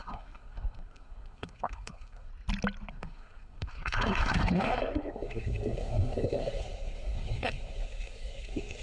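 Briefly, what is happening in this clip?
Lake water heard from a camera held under water: a muffled gurgling and sloshing, broken by several loud splashing rushes.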